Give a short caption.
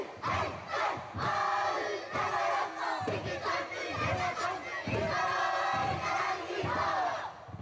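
A group of children performing a haka: many young voices shouting the words fiercely in unison, in short rhythmic phrases, with stamping and body slaps in time.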